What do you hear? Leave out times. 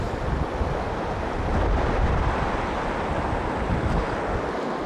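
Shallow river rushing over a cobble riffle, a steady wash of water. Wind buffets the microphone in low rumbling gusts.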